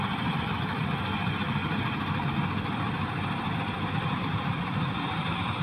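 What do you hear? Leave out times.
Tracked rice combine harvester running steadily as it cuts through a standing rice crop, its engine and machinery giving an unbroken hum.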